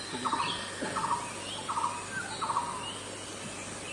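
Bird calling: a short note repeated four times, about every 0.7 s, with fainter higher chirps between.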